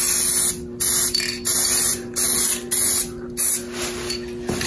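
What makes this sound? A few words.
spray can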